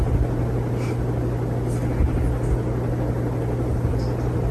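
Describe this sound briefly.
Hunter 2nd Century Original ceiling fan running with four blades: a steady motor hum over the rush of moving air, with occasional short low thumps.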